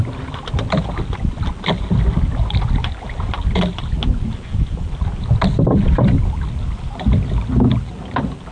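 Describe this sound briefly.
Small boat on the sea: a low, uneven wind rumble on the microphone, with irregular knocks and clicks scattered through it.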